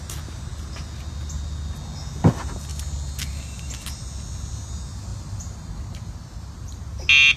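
Outdoor background of a steady low rumble with faint insect chirring. One sharp thump about a third of the way in, as the German Shepherd jumps down from her raised cot onto concrete. A short high beep sounds near the end.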